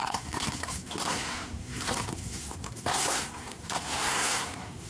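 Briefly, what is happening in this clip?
Hands crunching and crumbling dry sand-and-cement mix: irregular gritty crunches and rustling, with a louder squeeze now and then.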